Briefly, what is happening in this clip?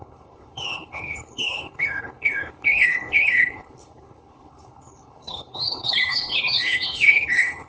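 Caged sabiá-gongá singing in three long phrases of rapid, clear, falling notes, with pauses between them.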